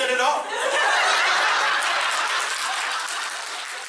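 Audience laughing and applauding, a steady patter of clapping that thins out near the end.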